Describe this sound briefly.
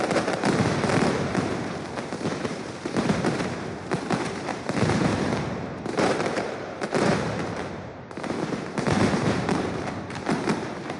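A mascletà: ground firecrackers (masclets) and bangers going off in a dense, unbroken barrage of rapid bangs.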